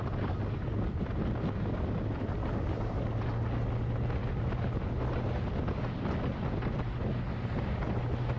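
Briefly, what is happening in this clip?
Motorcycle engine running at a steady cruise, its pitch shifting slightly a few times, under heavy wind noise on the onboard microphone.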